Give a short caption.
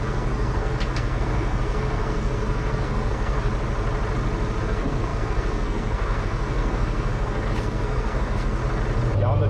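A truck's diesel engine idling with a steady low hum during refuelling.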